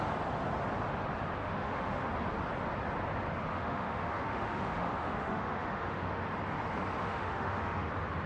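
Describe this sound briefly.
Steady road traffic: cars and engines passing continuously, with a low engine hum underneath.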